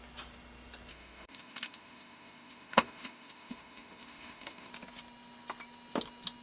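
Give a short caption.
Scattered light metallic clicks and ticks of socket head cap screws being spun in by hand through a cast-iron three-jaw lathe chuck into its adapter plate, a few clicks louder than the rest.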